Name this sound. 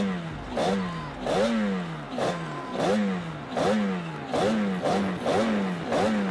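motorcycle engine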